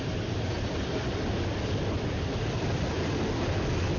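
Fully loaded coal hopper cars of a freight train rolling past close by: a steady, loud rumble of steel wheels on the rails.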